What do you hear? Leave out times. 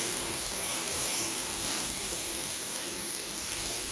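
Sandblasting gun firing sand with compressed air against a glass mirror, frosting its border: a loud, steady hiss.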